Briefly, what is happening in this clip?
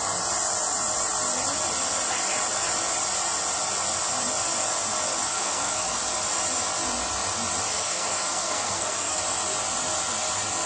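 Small high-flow airbrush/spray-gun compressor running with a steady motor hum while compressed air hisses out of the spray gun.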